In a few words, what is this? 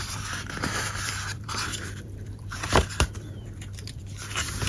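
paper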